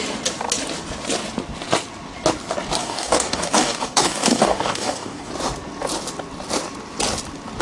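Footsteps of someone walking with a handheld camera, heard as a string of uneven crunches and knocks about half a second apart, mixed with scuffs from handling the camera.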